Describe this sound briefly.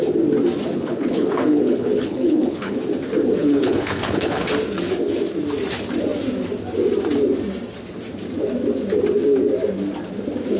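Domestic pigeons cooing in a loft: many overlapping coos run on without a break, with a few brief clicks or rustles scattered through.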